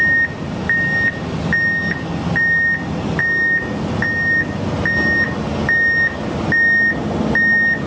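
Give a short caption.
A Mack CXU613 truck's diesel engine runs and grows louder as the truck comes closer, with a short rise in engine speed just before it goes into reverse.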